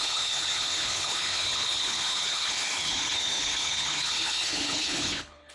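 Cordless drill turning a hole saw through a trailer wall to bore the heater's vent hole, the motor whining steadily under load. The whine rises slightly in pitch and then stops near the end.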